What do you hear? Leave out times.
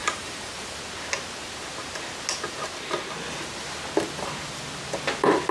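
Thin metal blade picking and scraping old glue out of a wooden joint.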